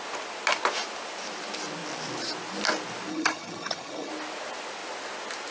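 A handful of faint, sharp clicks in near quiet, the clearest about two and a half seconds in and half a second later: a laptop mouse or trackpad clicking to start a recording.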